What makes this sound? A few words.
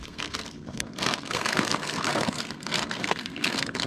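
rustling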